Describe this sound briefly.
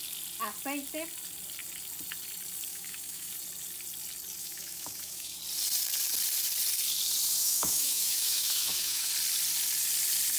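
Butter and oil sizzling in a hot frying pan, a steady high hiss.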